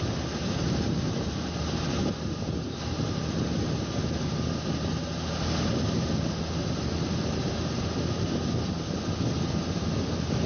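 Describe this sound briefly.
Large vehicle's engine running steadily under way, with road and wind noise, heard from inside the cab.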